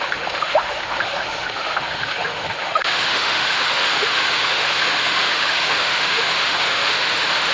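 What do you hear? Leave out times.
Water running over rocks: a shallow stream trickling.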